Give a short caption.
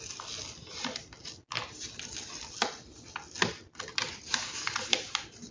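Backing liner being peeled from an adhesive sheet, with papery rustling, crinkling and small clicks as the sheet is handled.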